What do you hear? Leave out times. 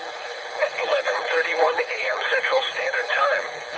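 Automated voice of a NOAA Weather Radio broadcast reading a flood warning, heard through the weather alert radio's small speaker and sounding thin.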